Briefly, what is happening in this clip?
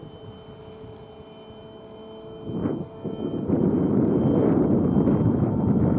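Electric motor and propeller of a foam RC trainer plane throttling up for takeoff.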